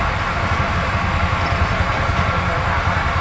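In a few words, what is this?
traffic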